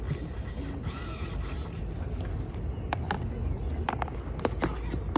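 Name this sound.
plastic container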